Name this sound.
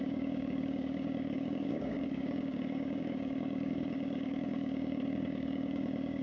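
motorcycle engine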